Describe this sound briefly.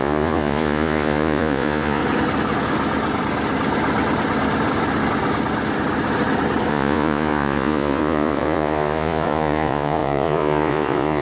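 Loud, steady drone of a river passenger launch's engine, with the wake churning and rushing along the hull.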